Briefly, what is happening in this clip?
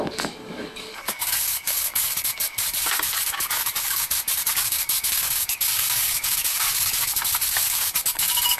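Compressed-air gravity-feed spray gun hissing as it sprays paint: a few short spurts.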